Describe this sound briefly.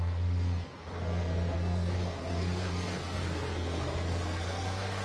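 Dakar rally truck's diesel engine pulling hard uphill under full load, loud and deep.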